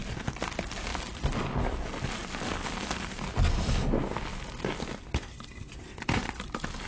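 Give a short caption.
Blocks of gym chalk crumbled and crushed between fingers into a bed of loose chalk powder: a steady soft crunching and crackling with sharper snaps.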